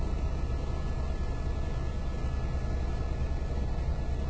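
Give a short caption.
Helicopter engine and rotor noise heard inside the cabin in level flight: a loud, unchanging low drone with a faint steady hum above it.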